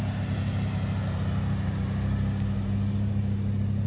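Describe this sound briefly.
Straight-piped Ford Focus ST's five-cylinder engine running at a steady, unchanging low drone as the car rolls slowly.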